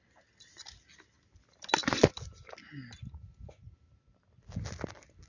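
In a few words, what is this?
dog tags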